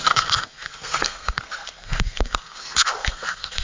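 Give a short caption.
Shallow stream water sloshing and splashing around a landing net held in it, with scattered sharp clicks and knocks.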